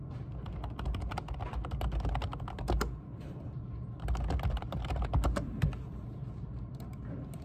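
Fast typing on a computer keyboard in bursts of key clicks, with some harder strikes on the Enter key; the loudest strike comes about three seconds in, followed by a brief pause before the typing resumes.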